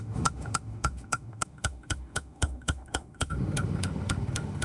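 Hand hammer striking a steel chisel against a sandstone slab in quick, even taps, about three or four a second, each with a short metallic ring. The carver is pecking the dotted roughened grinding face of a stone grinder. The taps grow softer after about three seconds, under a low rumble.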